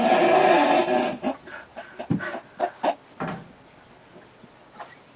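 A man's long, loud breathy sigh, followed by a couple of seconds of short breathy snorts of laughter that die away.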